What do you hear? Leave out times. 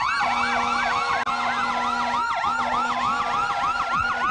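Several fire engine sirens sounding at once as the trucks pass: fast yelps overlap slower wails that rise and fall.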